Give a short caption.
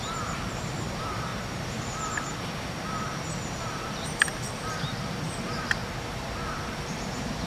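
Outdoor bird and insect ambience.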